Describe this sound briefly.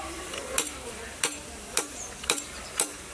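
Knife chopping at the leg joints of a plucked turkey.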